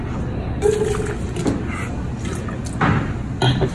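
A stemmed wine glass set down on a wooden barrel head: a couple of light knocks near the end. A short low hum from the taster comes about a second in.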